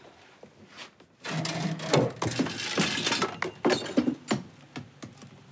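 A homemade chain-reaction contraption of toy parts, tubes and building blocks running: a quick run of clicks, clacks and rattles as its parts set each other off, starting about a second in and stopping about three seconds later.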